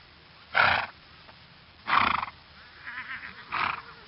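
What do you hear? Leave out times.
Horses.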